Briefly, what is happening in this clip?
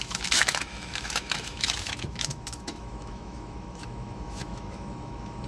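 Foil wrapper of a Pokémon Sword & Shield booster pack being torn open and crinkled by hand.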